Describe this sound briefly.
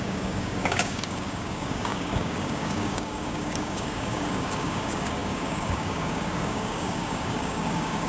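A Ford Explorer SUV idling at close range, a steady engine and exhaust hum.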